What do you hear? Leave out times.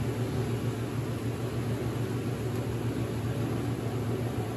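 Late-1970s Maytag A806 top-load washing machine running mid-cycle, its motor giving a steady hum with a few steady higher tones above it.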